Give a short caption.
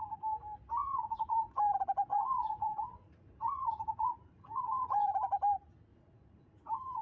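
A caged zebra dove (perkutut) cooing over and over.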